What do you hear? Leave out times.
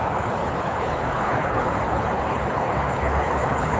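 Steady outdoor background noise.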